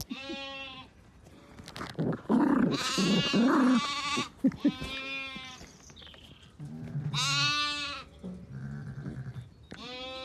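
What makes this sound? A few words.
sheep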